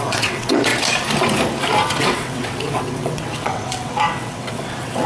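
Light metallic clicks and knocks, a handful spread over a few seconds, over a faint steady low hum, as a small-block Chevy V8 hanging from a hoist is eased down into a pickup's engine bay.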